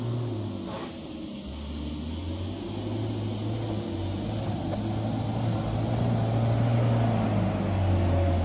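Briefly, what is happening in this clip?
Diesel engine of a Mitsubishi light dump truck working hard as it drives through deep mud. It grows steadily louder as the truck comes closer, and its note rises and falls with the throttle.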